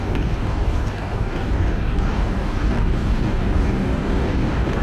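Steady city street noise, mostly the low rumble of passing traffic, with a few faint clicks.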